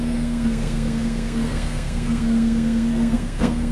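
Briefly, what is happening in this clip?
Concrete poker vibrator humming with a steady high-pitched drone as it is worked in the freshly poured slab, over a low engine rumble from the site machinery.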